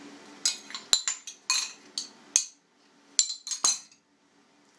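Metal spoon scraping and clinking against a bowl as the meat filling is scooped out onto the dough: a run of sharp, ringing clinks for about three seconds, the last as the bowl is set down on the table about four seconds in.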